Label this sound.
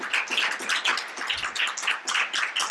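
applause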